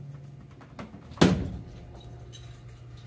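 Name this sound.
power drill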